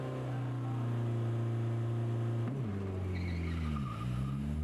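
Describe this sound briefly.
Car engine under hard acceleration.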